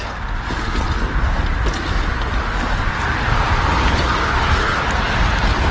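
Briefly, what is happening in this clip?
Mountain bike rolling along a dirt singletrack: a steady noise from the tyres on the trail, with occasional clicks and rattles from the bike. Wind rumbles on the action-camera microphone.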